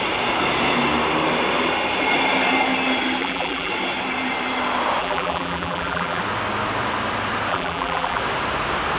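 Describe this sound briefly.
Electric-hauled double-deck passenger train passing close by: steady rolling of steel wheels on the rails.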